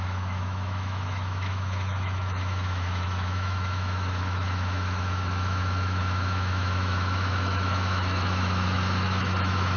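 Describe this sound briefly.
A John Deere 4250's six-cylinder diesel engine runs steadily under load while the tractor drives a trailed mower through standing grass, with a steady high whine over the engine note.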